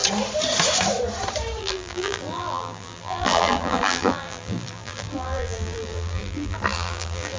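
A sheet of paper being handled, with a few short, sharp crinkles and rustles, over faint speech in the background.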